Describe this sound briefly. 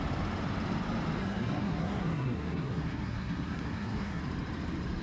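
Toyota Landcruiser 70 series engine running steadily as it tows a camper trailer slowly along a rough dirt track.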